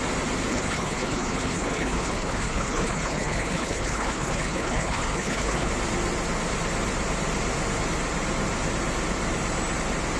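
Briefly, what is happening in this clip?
Large bus diesel engine idling: a steady low throbbing rumble under a loud even rushing noise.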